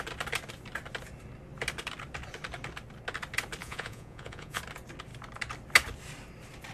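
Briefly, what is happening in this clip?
Typing on a computer keyboard: clusters of irregular key clicks.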